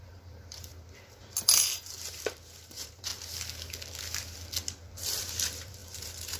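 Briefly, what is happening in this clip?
Clear plastic bag crinkling and rustling in irregular bursts as the reciprocating saw inside it is handled, with a few sharp metallic clicks, among them a steel hex key set down on the ceramic tile floor.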